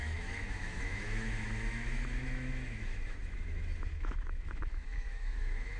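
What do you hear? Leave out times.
Small go-kart engine running as the kart is driven along a street, its pitch rising and falling several times as it speeds up and eases off, over a heavy steady low rumble.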